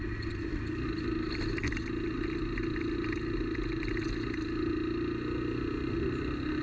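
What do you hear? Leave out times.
Motorcycle engine running steadily under way, with wind rumble on the microphone.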